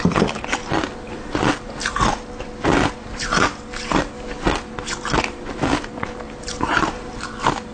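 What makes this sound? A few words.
ice chewing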